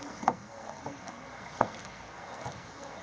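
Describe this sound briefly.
Phone being handled and set on a wooden surface.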